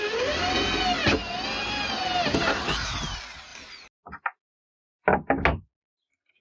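Corded electric drill boring through a steel bar, its motor whine rising and falling in pitch as the bit bites, with a few clicks. It stops abruptly about three and a half seconds in. A few short wooden knocks follow as boards are set down on the wooden frame.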